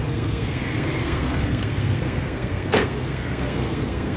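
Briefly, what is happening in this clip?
Steady street traffic hum.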